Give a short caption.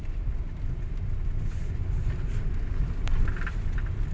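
Steady low rumble of a car driving slowly, heard from inside the cabin.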